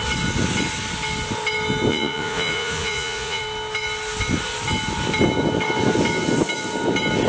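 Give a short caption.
Western Maryland 1309, a 2-6-6-2 articulated steam locomotive, working away under steam. Its exhaust beats are uneven, and there is a loud, continuous hiss of steam from around the cylinders. Several steady high-pitched tones run underneath.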